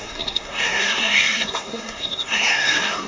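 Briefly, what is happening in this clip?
A baby crying in several separate wavering wails, each rising and falling in pitch.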